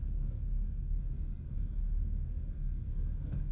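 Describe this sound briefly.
A moving train's steady low rumble.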